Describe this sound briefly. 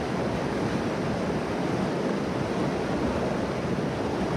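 Mountain creek rushing over rocks in a small whitewater cascade: a steady, loud roar of falling water.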